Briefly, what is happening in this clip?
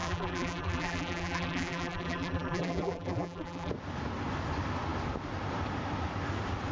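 A freight train of tank cars rolling past.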